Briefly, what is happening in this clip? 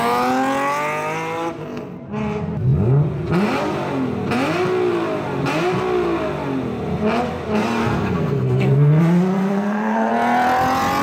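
Nissan Z-car V6 engines revving hard through aftermarket exhausts.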